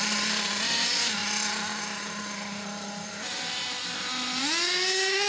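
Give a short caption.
Nitro RC truggy running on a 4.6 cc two-stroke glow engine from an HPI Savage XL. The engine revs up and down again and again, its whine rising and falling in pitch and growing louder and fainter as the car drives near and away.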